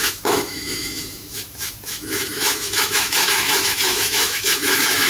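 Semogue 820 boar-bristle shaving brush scrubbing lather onto a bearded face: a faint bristly rubbing. It comes in a few strokes at first, then in quick repeated strokes, several a second, from about halfway through.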